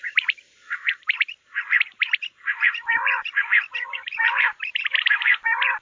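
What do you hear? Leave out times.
Common quail calling in a lure recording.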